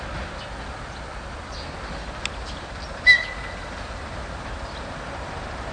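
Distant diesel locomotives with a train running at low speed, a steady low rumble. About three seconds in, a brief high-pitched tone rises above it.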